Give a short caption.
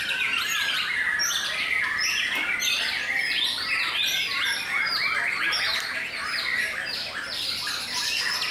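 White-rumped shamas singing, several at once: a dense, unbroken stream of quick whistles, trills and chirps.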